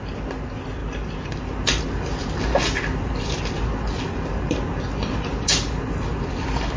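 Biting and chewing seasoned corn on the cob: a few scattered wet clicks and smacks, with a brief hum of enjoyment near the end.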